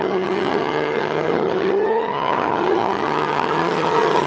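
Two drift cars sliding in tandem, their engines revving with pitch rising and falling over each other, over the hiss and squeal of spinning tyres.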